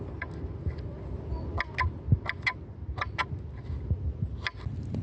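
Small paring knife chopping soft vegetable cubes on a wooden cutting board: about ten sharp, irregular taps as the blade hits the board, over a steady low outdoor rumble.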